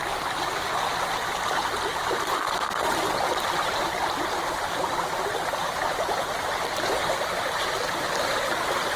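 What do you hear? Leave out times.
Shallow creek running over a pebble bed, a steady babbling rush of water. A few short clicks break through it.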